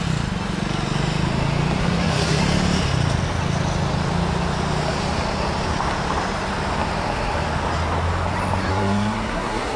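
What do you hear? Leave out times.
Motor traffic on a city street: a steady low rumble.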